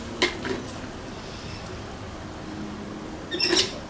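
A plastic bag of lawn granules being handled: a sharp click about half a second in, faint rustling, and a short crinkling rustle near the end.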